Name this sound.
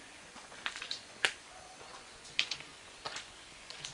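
clicks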